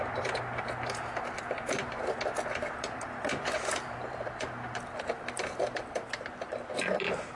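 Irregular clicks, ticks and light rattles of mounting hardware being handled: T-bolts being slid into a kayak's accessory rail and knobs screwed onto them to clamp a rod-holder bar. A louder scrape comes about six and a half seconds in, over a faint steady low hum.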